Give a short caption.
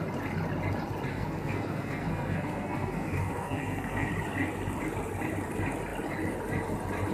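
Plastic-film converting machine running steadily, its rollers turning as a printed film web winds onto a spinning roll: a constant mechanical hum with a fast, regular ticking above it.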